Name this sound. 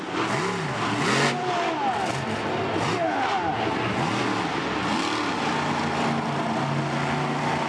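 monster truck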